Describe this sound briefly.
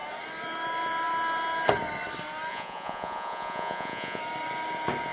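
Cordless handheld window vacuum running as its squeegee is drawn over a blackboard, a steady high motor whine whose pitch dips slightly now and then as the load changes.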